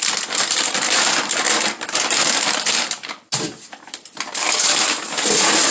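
Plastic freezer bag and aluminium foil crinkling and crackling as they are handled, in a run of irregular rustles with a short lull about three seconds in.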